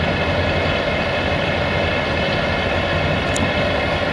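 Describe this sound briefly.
Diesel engine of a UAM215-MB rail draisine idling with a steady, even hum.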